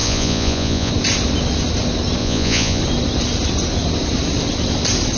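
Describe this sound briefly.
Steady high-pitched insect chorus, like crickets shrilling in the field. A few soft crackles come from dry sugarcane leaves as the toy truck and the child's feet move over them.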